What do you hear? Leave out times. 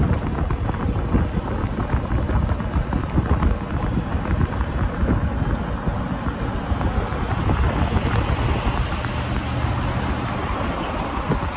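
Wind buffeting the microphone on a moving golf cart, over a steady rumble of tyres on the road.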